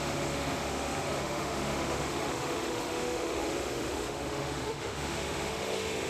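Kubota MU5501 tractor's four-cylinder diesel engine idling steadily.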